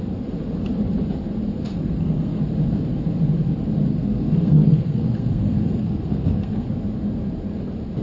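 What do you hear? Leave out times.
Diesel railcar heard from inside the passenger cabin: a steady low engine hum over rail and running rumble.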